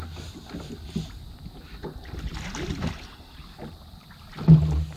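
Spinning reel being wound in, its handle ticking, as a hooked snapper is brought up to the surface, with water sloshing against the jet ski's hull. A louder low hum comes in near the end.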